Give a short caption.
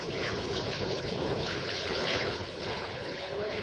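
Propeller drone of a de Havilland DH89 Dragon Rapide's two six-cylinder inverted inline piston engines as the twin-engined biplane banks past in flight.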